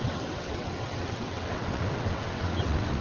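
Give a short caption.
Steady outdoor noise with wind buffeting the microphone in uneven low rumbles.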